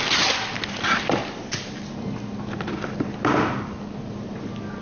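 A sheet of Cut-Rite wax paper pulled from its roll and torn off with a sharp rip about half a second in. A few light clicks follow, then a short paper rustle or scrape about three and a half seconds in.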